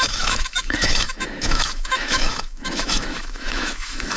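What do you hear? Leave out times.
Hand shovel digging into forest soil and dry leaf litter.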